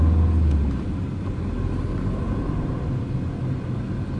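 A Ford car's engine and road noise heard inside the cabin while driving, a steady low drone. A strong low engine hum drops away about a second in.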